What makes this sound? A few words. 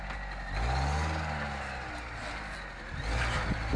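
car engine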